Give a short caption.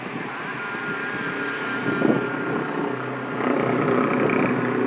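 Road traffic: motorcycles and cars passing.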